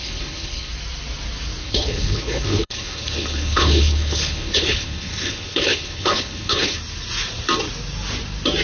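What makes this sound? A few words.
frying pan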